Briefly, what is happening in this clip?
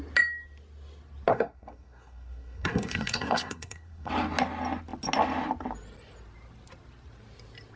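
Glass perfume bottles being picked up and set down on a vanity top, giving a string of irregular clinks and knocks, one of which rings briefly.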